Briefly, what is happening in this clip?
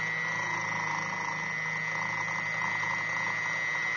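Jensen Micro-Dial key machine's cutter motor running steadily with a high whine while the last cut is made in a B86 ignition key blank.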